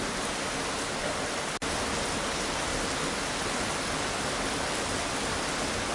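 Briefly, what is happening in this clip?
Steady rain: an even hiss of falling rain with scattered droplet patter.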